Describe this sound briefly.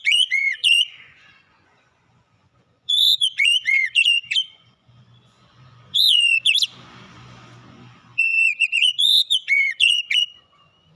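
Oriental magpie-robin singing.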